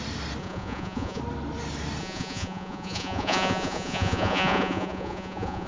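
Cloth rubbing over a steel rail's thermite weld, wiping off red penetrant dye during a crack check: a few scuffing strokes, the clearest about three and a half and four and a half seconds in.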